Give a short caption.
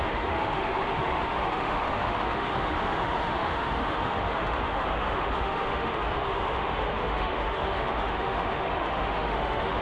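Several vintage tractor engines, among them a Fordson and a Massey Ferguson 135, running at low revs as the tractors drive slowly past one after another.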